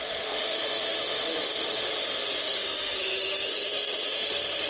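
Radio-controlled Bell articulated dump truck model driving over dirt: a steady engine-like running noise with a whine that drifts slightly up and down in pitch.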